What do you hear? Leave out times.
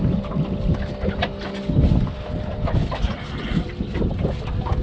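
Wind buffeting the microphone and water lapping against a small fishing skiff's hull.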